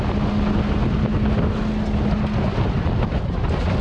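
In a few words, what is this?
truck engine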